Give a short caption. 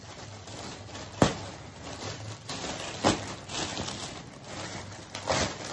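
Plastic packaging of a pillow crinkling and rustling as it is pulled open and handled, with a few sharper snaps of the plastic along the way.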